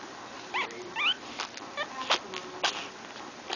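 Pekingese puppies whimpering: two short, wavering high squeaks about half a second in, followed by a few short clicks.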